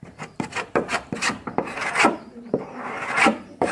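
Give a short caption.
Metal putty knife scraping and spreading a thick paste of sawdust and wood glue into cracks in a wooden door panel.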